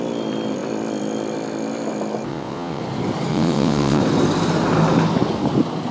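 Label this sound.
bus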